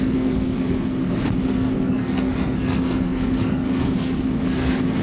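Steady background room noise: a low rumble under a constant hum, with a few faint soft clicks.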